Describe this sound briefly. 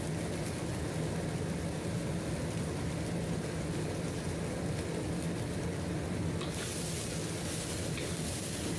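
Chickpeas sizzling and frying in a hot wok while a wooden spatula stirs and scrapes them, with scattered light clicks of the spatula against the pan over a steady low hum.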